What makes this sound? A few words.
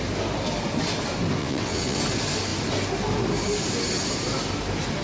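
tuna sliding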